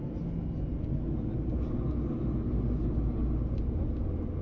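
Ride noise inside a moving city public-transport vehicle: a steady low rumble from the motor and running gear.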